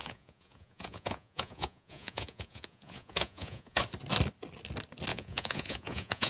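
A crinkly plastic snack bag being handled and pulled at to tear it open: irregular short rustles and crackles, sparse at first and busier and louder from about halfway.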